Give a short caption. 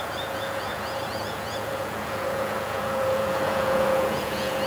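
Loaded coal hopper wagons rolling away on the track: a steady low rumble with a faint steady whine. A bird calls over it in two quick series of short chirps.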